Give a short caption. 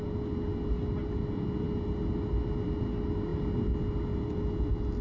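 Cabin noise of a jet airliner taxiing: the engines' steady hum holding one pitch over a low, uneven rumble from the wheels rolling on the taxiway.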